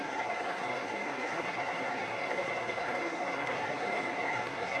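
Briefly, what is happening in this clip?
Colchester Student gap-bed lathe running: a steady mechanical hum with a whine of several steady tones.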